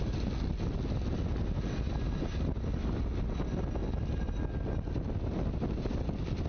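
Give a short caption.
Steady low rush of wind on the microphone of a camera mounted on a track bike racing at speed on the wooden boards of a velodrome, mixed with rolling noise from the bike.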